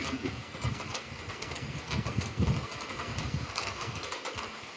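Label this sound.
rain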